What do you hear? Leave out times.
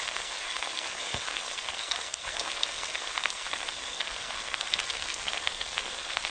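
Pork frying in a pan over a fire: a steady sizzle with fine crackles.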